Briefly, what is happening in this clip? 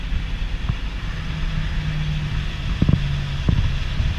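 Caterpillar 336E excavator's C9.3 diesel engine idling steadily.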